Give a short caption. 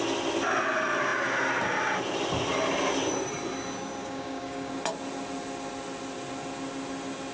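Miyano BND-34S CNC turning center running a program.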